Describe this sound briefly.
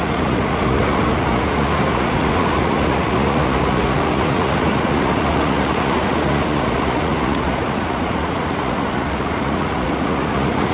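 Steady rushing noise of wind on the microphone and distant ocean surf, even throughout, with no distinct events.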